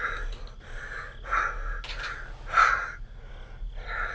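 A man panting heavily in quick, short breaths, a little under two a second.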